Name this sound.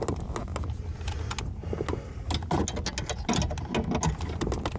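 power drill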